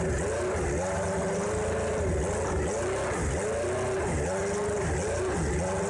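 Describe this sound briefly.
Honda V10 engine of a 2002 Jordan EJ12 Formula One car idling steadily.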